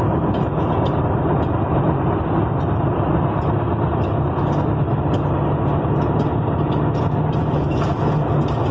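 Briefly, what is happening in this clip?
Engine and road noise heard from inside a vehicle's cab while driving.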